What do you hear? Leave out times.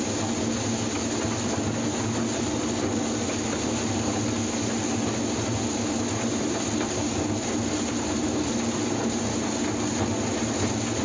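John Deere 952 combine harvesting maize, heard from the cab: engine, corn header and threshing machinery running in one loud, steady, unchanging drone.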